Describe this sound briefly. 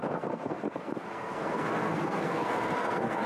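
Boeing 747 freighter's four jet engines at go-around power as the jet climbs away overhead after an aborted landing: a steady, dense rumble with a faint whine. Gusty wind buffets the microphone, crackling throughout.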